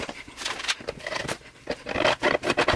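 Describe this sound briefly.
Metal scraper scraping paint that stripping gel has softened and bubbled off a wooden box lid, in runs of quick raspy strokes with short pauses between them.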